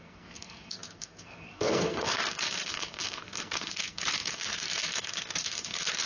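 A few light clicks of plastic kit runners being handled, then from about one and a half seconds in, continuous crinkling of the thin plastic bags that the Gunpla runners are packed in as they are lifted out of the box.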